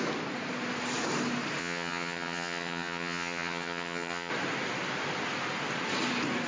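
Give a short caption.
Roller-type veneer dryer running: a loud, steady mechanical rush.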